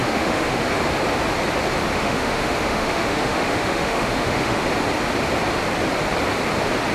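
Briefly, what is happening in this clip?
A muddy river in flood rushing past, a steady noise of fast-flowing water.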